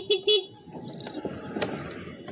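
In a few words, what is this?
vehicle horn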